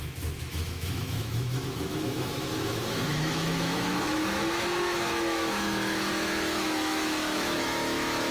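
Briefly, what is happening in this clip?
Ford 351 Clevor V8 race engine on an engine dyno making a full-throttle pull: it rises from idle and holds high rpm.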